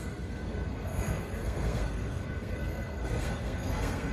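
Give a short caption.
Kansas City Southern autorack freight train rolling past at a grade crossing: a steady, loud low rumble of wheels on the rails, with a thin high squeal held over it.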